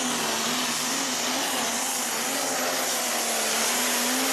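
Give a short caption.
Pro Stock pulling tractor's diesel engine running flat out under load as it drags the weight sled. Its pitch wavers up and down.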